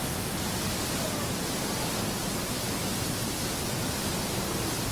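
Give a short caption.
Steady rush of a waterfall pouring through a narrow rock gorge into a pothole, even and unbroken.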